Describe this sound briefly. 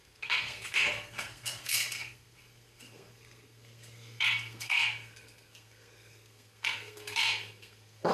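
Tin snips cutting a metal plaster bead.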